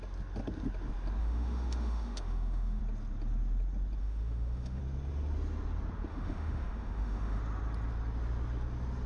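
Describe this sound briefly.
Car engine running with low road rumble, heard from inside the cabin while driving in traffic.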